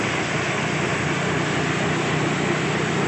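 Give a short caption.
Multi-purpose chopper machine running under load as fresh grass stalks are fed in and shredded: a loud, steady mechanical din over a low drive hum.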